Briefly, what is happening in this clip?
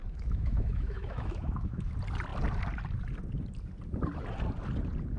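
Kayak being paddled across open water.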